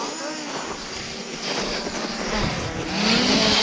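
Wooden sledge's runners sliding over packed snow: a steady scraping hiss that grows louder over the second half as it gathers speed.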